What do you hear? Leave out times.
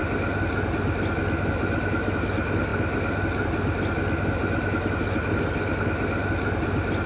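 Diesel engine of the General Electric/Caterpillar diesel-electric locomotive A-223 idling steadily while the locomotive stands still, with a low hum and a steady high whine over the engine's run.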